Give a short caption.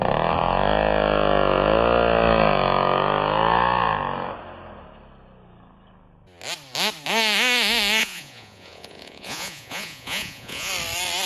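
Two-stroke gas engine of a large-scale Taylor RC 71 Supreme RC car revving up and down again and again as it is driven hard.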